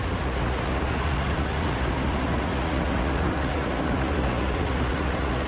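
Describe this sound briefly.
A steady rush of wind on the microphone and wheels rolling on asphalt at downhill speed.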